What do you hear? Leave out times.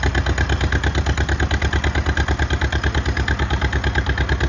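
The two-cylinder engine of a 1956 John Deere 420W tractor running steadily, with an even pulsing exhaust beat while the tractor is driven with a loaded front-loader bucket.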